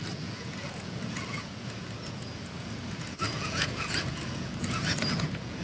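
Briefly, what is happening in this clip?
Baitcasting reel being cranked on a fast retrieve, with irregular clicks and knocks over a steady low rumble.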